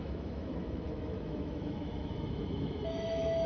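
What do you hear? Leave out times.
Kawasaki-Sifang C151A metro train arriving at an underground station platform.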